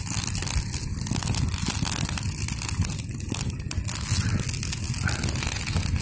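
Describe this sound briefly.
Small wood fire of twigs and dry leaves crackling under a cooking pot: a dense, steady stream of small sharp crackles over a hiss.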